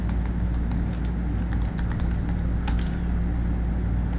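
Computer keyboard keys tapped now and then, a scattered handful of short clicks with one sharper click about three seconds in, over a steady low electrical hum.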